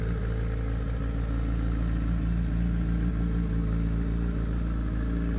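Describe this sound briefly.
Kawasaki ZX-10R's 998 cc inline-four engine idling steadily.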